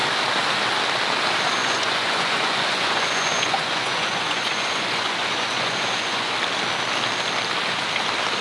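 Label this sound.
rain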